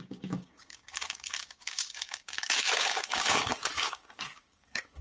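Plastic wrapper of a Panini Super Mario trading card pack crinkling and tearing as it is ripped open and the cards are pulled out. The crinkle comes in irregular bursts and is loudest about two and a half seconds in.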